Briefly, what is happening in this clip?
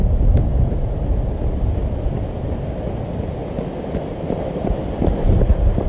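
Wind blowing over the microphone.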